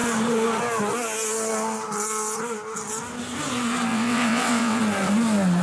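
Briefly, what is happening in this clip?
Rally car engines revving hard and falling back through gear changes, one car after another on a tarmac stage.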